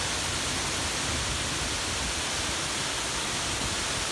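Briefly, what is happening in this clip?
Shine Falls waterfall, water falling in a steady, even rush.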